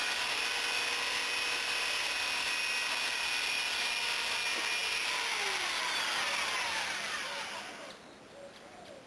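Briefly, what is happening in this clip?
Handheld power tool working wood, running at full speed with a steady high whine.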